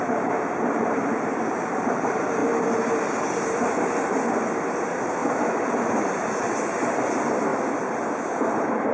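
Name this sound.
bullet train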